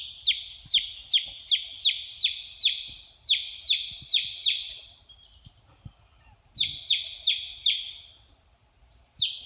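A baby chick peeping loudly and insistently while held in a hand: rapid high peeps, about three a second, each dropping in pitch, typical of a chick's distress call. The peeps come in runs, with a pause of a couple of seconds near the middle.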